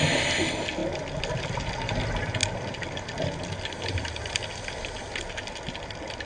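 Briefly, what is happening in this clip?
Scuba diver's breathing underwater.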